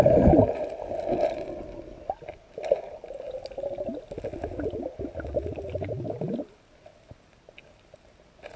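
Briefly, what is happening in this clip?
Underwater recording of a river-bed being worked by hand: water gurgling and bubbling in two loud spells, with scattered sharp clicks of stones knocking together as gravel is fanned and moved.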